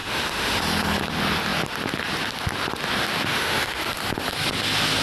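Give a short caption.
Steady rain falling on wet pavement, a continuous hiss with scattered sharp drips and taps through it.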